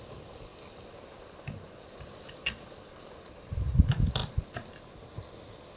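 Knife filleting a horse mackerel on a cutting board, the blade following the backbone: faint slicing and scraping, with a few sharp clicks and a cluster of soft bumps about three and a half seconds in.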